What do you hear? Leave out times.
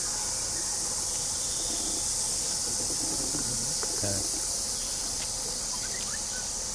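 Steady high-pitched buzzing of forest insects.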